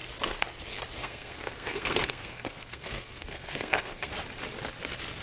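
Plastic bag sheeting crinkling and rustling as it is handled, with scattered sharp little crackles.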